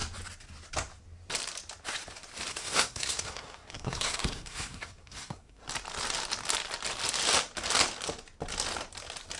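Laptop packaging being handled: white foam packing blocks pulled off the laptop, then its plastic protective sleeve crinkling as the laptop is picked up, in a run of irregular rustles and crinkles.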